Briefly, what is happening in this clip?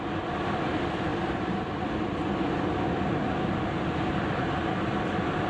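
Boeing 747-400's four jet engines at takeoff thrust as the airliner climbs out after takeoff: a loud, steady roar with a faint steady hum in it.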